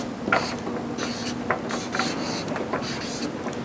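Marker pen writing on a flipchart: a faint run of short scratchy strokes.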